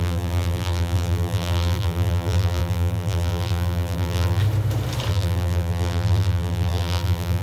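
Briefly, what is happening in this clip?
Single-cylinder diesel engine of a công nông running steadily with an even chugging throb, with scattered knocks and scrapes over it.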